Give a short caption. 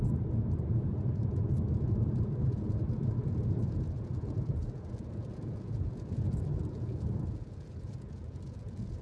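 Road noise inside a moving car's cabin.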